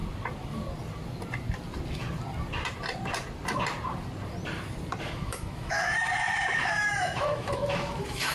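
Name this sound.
rooster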